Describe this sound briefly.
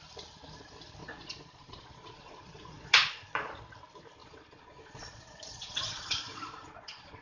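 Kitchen handling sounds.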